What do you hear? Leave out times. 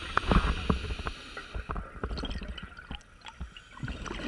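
Scuba diver breathing underwater through a regulator.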